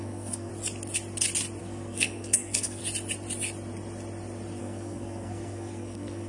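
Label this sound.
vegetable scraping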